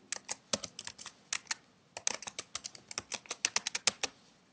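Typing on a computer keyboard: an uneven run of keystrokes lasting about four seconds, then a pause and a single key or button click near the end.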